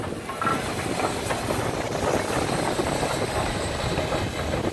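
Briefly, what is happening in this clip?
A vintage 4-4-0 steam locomotive and its passenger coaches rolling past close by, with steady running noise and irregular clanks and knocks from the train.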